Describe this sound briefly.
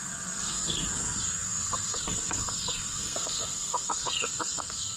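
Chickens clucking softly while feeding.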